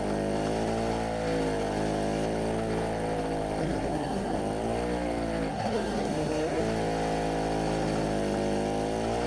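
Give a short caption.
SIP Medusa T951 two-stroke portable generator engine running under the load of a plugged-in floodlight.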